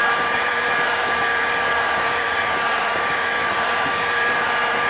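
Electric heat gun running steadily, its fan blowing hot air with an even hiss and a faint steady whine.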